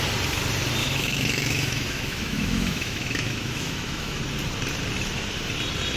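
Street traffic, mainly motorcycle engines, making a steady low rumble that swells slightly about one and a half seconds in.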